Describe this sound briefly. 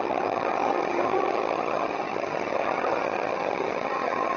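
Steady murmur of spectators' voices echoing in a sports hall.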